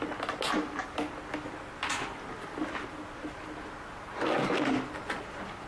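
Handling noise as the body shell of a ZD Racing EX07 RC car is unclipped and lifted off its chassis: scattered small plastic clicks and knocks, with a louder scuffing rustle about four and a half seconds in.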